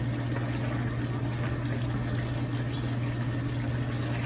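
Pan of chicken roast in a thick sauce simmering on the stove, a steady hiss over a constant low hum.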